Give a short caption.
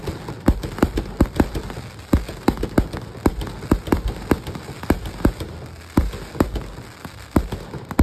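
Fireworks going off close by: a rapid, uneven string of sharp pops and bangs with dense crackling between them.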